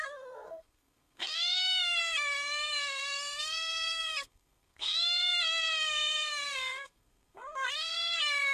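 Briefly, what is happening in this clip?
Domestic cat meowing.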